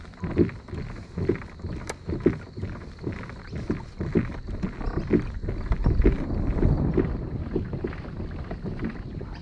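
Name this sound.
kayak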